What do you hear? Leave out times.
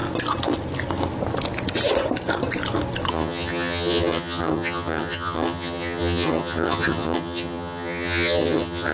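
Close-up eating of small raw shellfish: irregular sharp clicks and cracks of shells being bitten and handled, shells knocking in a ceramic dish, and chewing.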